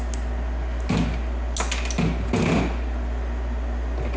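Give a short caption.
Steel pliers and small metal pieces knocking and clinking on a tabletop as the pliers are put down after pulling nickel strips off lithium-ion cells.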